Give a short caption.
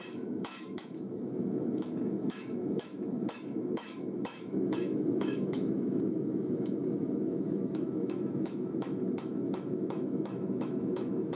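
Hand hammer striking a red-hot blade forged from a steel file on an anvil.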